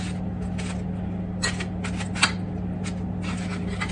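Metal spoon scraping against aluminium foil, with the foil crinkling, as fish is scooped from a foil packet: a few short clicks and rustles at irregular moments. A steady low hum runs underneath.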